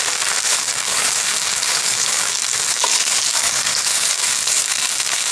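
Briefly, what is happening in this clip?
Spinach-leaf and chana-dal rolls (palak vadi) frying in a little oil in a pan, a steady sizzling hiss with fine crackle.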